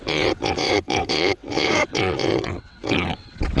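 Young pigs grunting close up, a run of short calls about two a second.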